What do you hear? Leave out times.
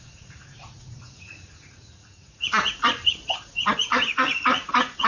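Ducks quacking.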